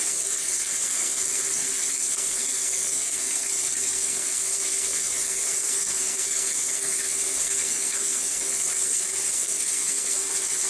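Steady hissing noise with a faint constant hum underneath, unchanging throughout.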